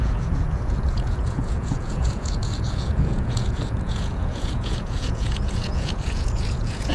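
Fillet knife scraping along a lionfish fillet against a wooden board, separating the soft skin from the meat in quick repeated strokes, over a steady low rumble.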